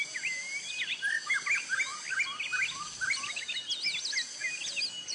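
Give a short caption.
Forest ambience: many birds chirping and trilling in quick overlapping calls, over a steady high insect drone that pulses evenly.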